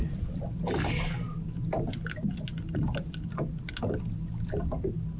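Water lapping at a small boat's hull, with scattered light knocks and clicks from handling in the boat and a short splashy hiss about half a second in. A low steady hum runs underneath.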